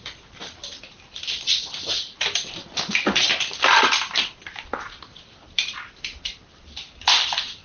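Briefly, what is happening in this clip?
Kittens scrambling about at play.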